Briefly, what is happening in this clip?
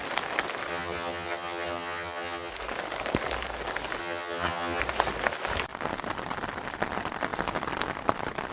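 Steady rain falling on a nylon tent's fabric, a dense patter of many small drop ticks.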